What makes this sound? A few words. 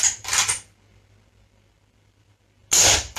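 air rifle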